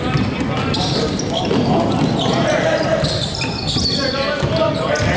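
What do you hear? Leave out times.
Indoor basketball game sounds in a large gym: voices calling out across the court, with a basketball bouncing on the hardwood floor.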